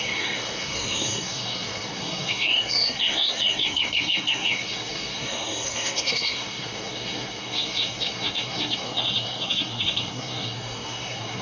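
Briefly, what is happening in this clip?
Several songbirds singing.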